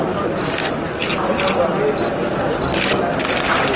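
Camera shutters clicking in scattered runs, several in quick succession, over a low murmur of crowd voices.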